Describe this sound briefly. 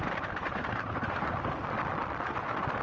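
Strong wind blowing across open floodwater and into the microphone, a steady loud rushing noise that swells slightly now and then, over the choppy water.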